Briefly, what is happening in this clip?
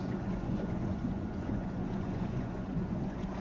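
Tow boat's engine running steadily at low speed, a constant low hum, with wind buffeting the microphone and water washing against the hull.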